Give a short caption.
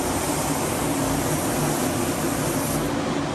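Compressed-air spray gun hissing as it lays clear coat on a car bumper, over the steady running of the paint booth's air system.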